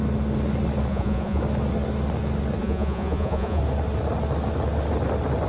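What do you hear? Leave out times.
Outboard motor on an aluminium tinny opening up to full throttle.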